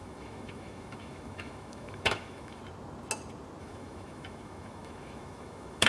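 Small sharp metallic clicks of the fuel filler door's hinge spring being hooked into place and snapping onto its rib: three clicks, about two seconds in, a second later, and a louder one about five and a half seconds in, over a steady low background noise.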